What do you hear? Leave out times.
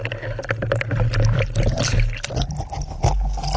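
Lake waves sloshing and gurgling around a capsized Sabot sailing dinghy, with many small knocks of water against the hull and camera, over a steady low rumble of wind on the microphone.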